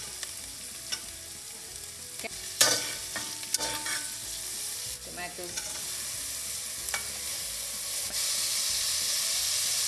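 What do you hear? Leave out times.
Onions, curry leaves and carrots sizzling in hot oil in a pressure cooker, while a metal spatula stirs them and knocks against the pot's side several times.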